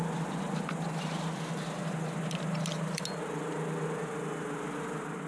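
Three sharp clicks close together about halfway through, the last the loudest, as climbing gear knocks, over a steady low rumble.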